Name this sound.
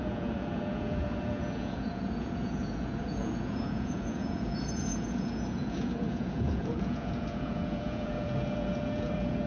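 subway train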